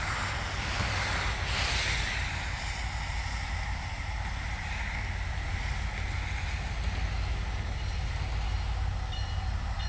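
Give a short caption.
Freight train of tank cars rolling past at close range: a steady heavy rumble of wheels on rail.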